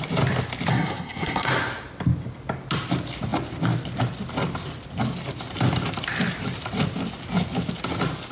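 Screwdriver clicking and scraping against the metal cutter discs of a paper shredder's cutting assembly while a bar is pried free; faint scattered clicks, the sharpest about one and a half seconds in.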